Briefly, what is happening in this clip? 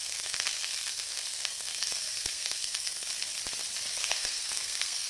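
Halved tomatoes sizzling in hot mustard oil in a pan, a steady frying hiss. Short clicks and scrapes of a metal spatula against the pan come now and then as the tomato halves are turned over.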